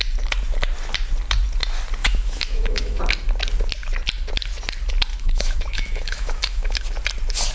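A puppy licking and chewing at a porcelain plate close to the microphone: rapid, irregular wet clicks and smacks of tongue and teeth on the plate, over a steady low hum.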